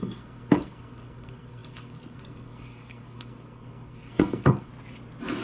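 Cooked crab being handled and broken apart with gloved hands: a few sharp clicks and knocks, then a longer crackling crack of shell near the end.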